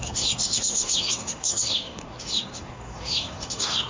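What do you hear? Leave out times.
Small finches twittering.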